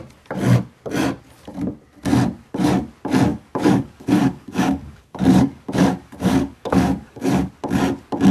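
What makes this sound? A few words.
rasp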